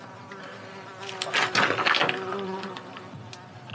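A low insect buzz runs steadily, with a loud cluster of scuffs and clicks between about one and a half and two seconds in.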